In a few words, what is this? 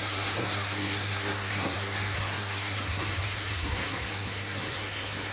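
frying food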